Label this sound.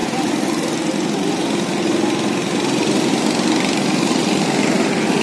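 go-kart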